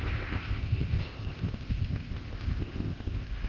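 Wind buffeting the microphone of a helmet-mounted camera on a mountain bike rolling down a loose gravel trail, with a steady low rumble and scattered small knocks from the tyres and bike over the stones.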